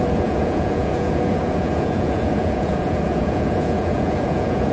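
Steady low droning background noise, even in level throughout, with a faint high-pitched whine above it.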